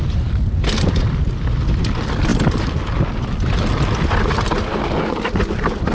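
Giant Trance 2 mountain bike rolling fast down a rough dirt trail: a steady rumble of tyres and wind buffeting the camera microphone, with frequent rattles and knocks from the bike over rocks and roots. The sharpest knock comes about a second in.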